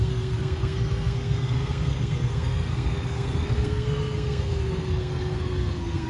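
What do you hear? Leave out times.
Steady rush of airflow around the cockpit of a Twin Astir glider in flight, low and even, with a thin tone sliding slowly up and down in pitch over it.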